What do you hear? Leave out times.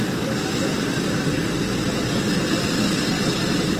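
Gas brazing torch flame running steadily as it heats a copper refrigerant pipe joint at a refrigerator compressor.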